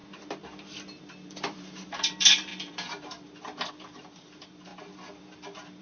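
Scattered light metallic clicks and knocks as the homemade belt grinder's frame is tilted and its table and clamps are handled, with the loudest clunk about two and a half seconds in.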